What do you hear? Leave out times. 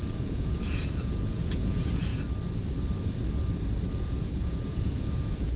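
Steady low rumble inside an Embraer 190 airliner's cabin in flight: the noise of its turbofan engines and the airflow, with a faint steady high tone throughout.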